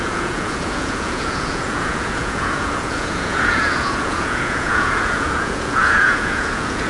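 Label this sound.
bird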